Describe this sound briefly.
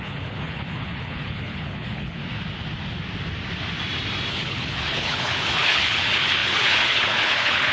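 GE90 jet engines of a Boeing 777-300ER landing and rolling out.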